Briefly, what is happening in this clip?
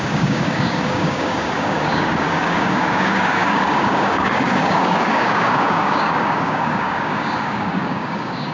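Road traffic noise: a vehicle passes.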